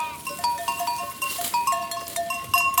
Coleja, Portugal - Rebanho de ovelhas Coleja, Portugal.
Rebanho de ovelhas, Coleja, Portugal. Mapa Sonoro do rio Douro. Sheeps herd in Coleja, Portugal. Douro River Sound Map